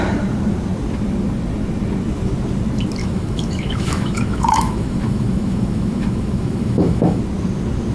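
Liquid poured from a cut-glass decanter into a crystal tumbler, with splashing and a short glass clink about four and a half seconds in. Two light knocks follow, a quarter-second apart, near the end.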